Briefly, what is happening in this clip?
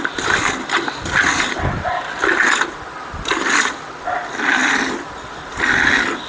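A cow being milked by hand.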